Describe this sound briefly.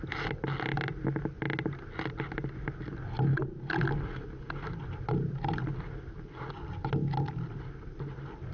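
Irregular knocks and clicks from a camera rig swinging beneath a high-altitude balloon, over a steady low hum.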